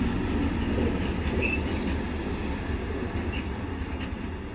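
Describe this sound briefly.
Diesel locomotive V270.09 hauling a short ballast train past.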